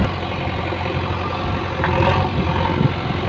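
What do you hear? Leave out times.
JCB backhoe loader's diesel engine running as the backhoe arm digs soil.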